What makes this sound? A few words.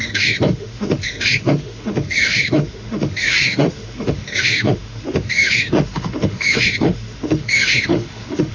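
windshield wiper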